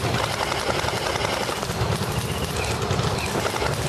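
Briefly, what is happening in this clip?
Airsoft electric guns firing on full auto, a dense, continuous rattle of rapid shots.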